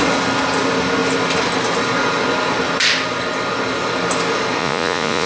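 Grizzly G0602 CNC lathe turning aluminium tube under flood coolant: a steady machine hum with coolant spraying and splashing. A short hiss comes about three seconds in.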